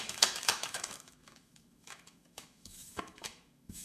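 A deck of tarot cards being shuffled by hand: a quick run of soft card slaps and riffles for about the first second, then only a few scattered taps as the cards are handled.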